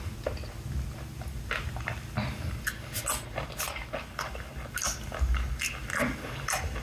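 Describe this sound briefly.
A person chewing and biting mouthfuls of ripe mango flesh, with irregular short mouth clicks and smacks throughout.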